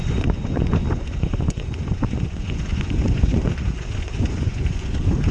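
Wind rushing over a handlebar-mounted action camera's microphone while a bicycle rolls along a gravel road, with scattered small clicks and rattles from the tyres crunching over gravel.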